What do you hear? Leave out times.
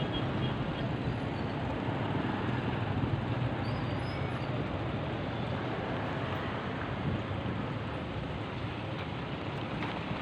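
Steady street traffic noise heard while riding a bicycle along a busy road, with wind rushing over the microphone.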